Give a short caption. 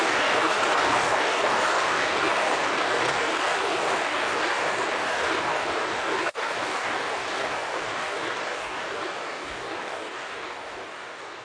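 Steady rushing water: an even hiss with no separate splashes or surges.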